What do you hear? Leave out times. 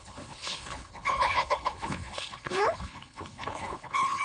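Chickens clucking.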